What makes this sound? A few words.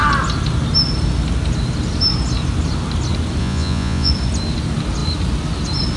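bird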